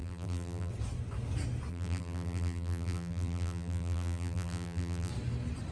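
Freight train of covered hopper cars rolling past close by: a steady low rumble of steel wheels on the rails, with repeated clicks and clacks from the wheels and cars.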